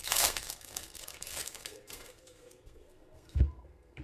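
Foil wrapper of a Panini Spectra trading card pack crinkling and tearing as it is ripped open, the crackle thinning out after about two seconds. A single thump near the end as the stack of cards is set down on the table.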